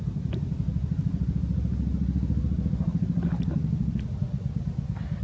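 Low, pulsing engine rumble of a motor vehicle, swelling around the middle and easing off toward the end, with a few faint ticks over it.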